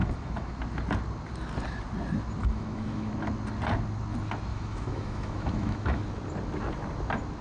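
Plastic housing of a MAXX Fan Deluxe knocking and scraping as it is test-fitted into a roof vent opening, with about seven separate knocks spread through, the unit catching on something as it goes in.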